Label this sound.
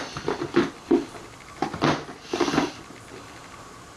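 bottles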